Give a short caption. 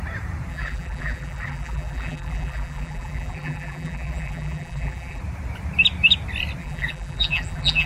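Wind rumbling on the microphone with birds chirping over it.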